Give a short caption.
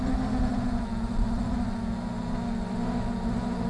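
Brushless motors and propellers of a Force 1 F100 Ghost (MJX Bugs 3) quadcopter running as it flies, heard from on board.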